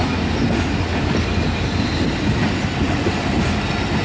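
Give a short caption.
Passenger train coaches rolling past on the rails with a steady rumble and clickety-clack of wheels over the rail joints.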